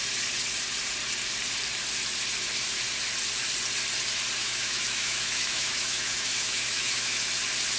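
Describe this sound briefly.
Chunks of seasoned beef sizzling steadily in an oiled frying pan. A wooden spatula now and then scrapes and taps against the pan as the meat is stirred.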